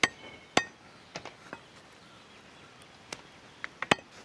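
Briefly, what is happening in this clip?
Chicken being chopped into small pieces with a knife.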